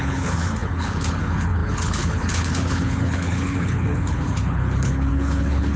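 Bus engine and road rumble heard from inside the passenger cabin as the bus gathers speed, the engine note climbing slowly, with a few short rattles and clicks from the bodywork.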